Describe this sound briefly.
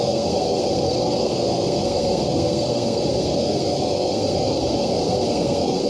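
Steady hiss of a test-noise signal played through a loudspeaker with a JBL ring-radiator tweeter.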